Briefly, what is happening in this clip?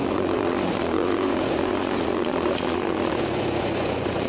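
Racing quad's engine running hard under load, its pitch rising and dropping again and again as the rider works the throttle and gears. A few sharp ticks come through along the way.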